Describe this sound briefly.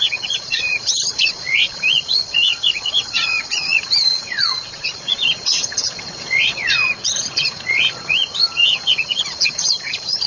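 Forest soundscape: many small birds chirping in quick, overlapping calls throughout, over a steady high hiss and running water.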